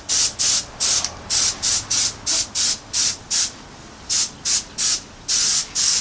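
Airbrush spraying DuraCoat firearm finish in short, rapid bursts of hiss, about four a second, with a brief pause near the middle and another just before the end. This is a light coat being built up little by little in quick passes.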